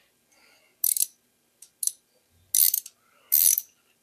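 Hand ratchet wrench clicking in four short bursts, about a second apart, as it is swung back and forth on a fitting.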